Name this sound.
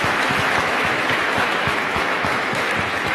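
applause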